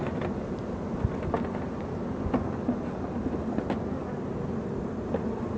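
Honeybees buzzing steadily around an open hive, with scattered light knocks and clicks as wooden frames are set into the hive box.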